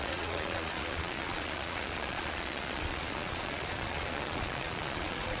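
Steady rushing of running water from a small waterfall splashing into a stream.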